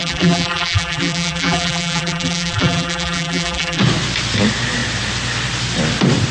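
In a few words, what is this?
hammer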